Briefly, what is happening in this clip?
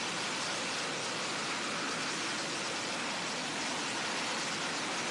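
AV-8B Harrier II's Pegasus vectored-thrust turbofan running at high power as the jet hovers and descends for a vertical landing: a steady, even jet roar.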